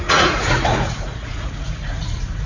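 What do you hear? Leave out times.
A pot of meatball and vegetable soup boiling hard: steady bubbling and spluttering.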